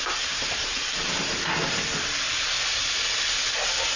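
Pork chops sizzling steadily in melted butter in a frying pan, with a few faint brief clicks.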